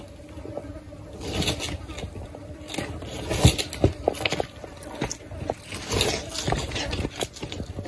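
Komodo dragon biting and crunching on small prey held in its jaws as it forces it down its throat: irregular crunches and clicks, the sharpest a little under three and a half seconds in.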